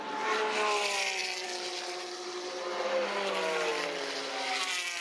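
Endurance race cars, Le Mans prototypes among them, running at speed on the circuit. Several engine notes overlap and slide in pitch as the cars go by, loudest about a second in and again about three seconds in.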